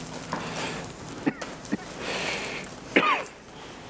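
Room tone of a working cath lab: a steady hiss with a few brief, faint sounds, among them a short falling tone about three seconds in.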